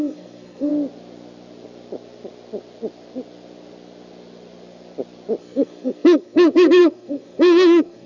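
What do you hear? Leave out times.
Great horned owls hooting back and forth in bouts of low hoots mixed with harsher, higher calls.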